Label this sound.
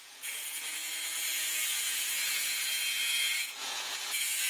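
angle grinder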